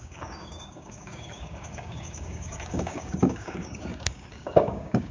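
Footsteps and knocks of a handheld camera being carried while walking, a scatter of short knocks in the second half over a faint low rumble.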